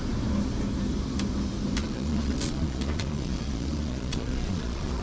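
Lisbon Tram 28 streetcar heard from inside, running along its rails: a steady low rumble and motor hum, with a few sharp clicks and clatters from the wheels on the track.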